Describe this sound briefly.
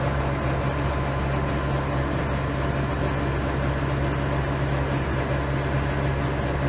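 AGRAR-bag ex-bag grain-bag unloader running, its auger carrying grain up and into a trailer.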